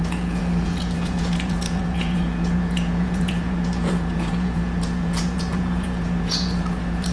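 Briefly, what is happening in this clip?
Close-miked eating sounds of seafood: wet squishing, smacking and small sharp clicks of chewing and handling shellfish, at irregular intervals.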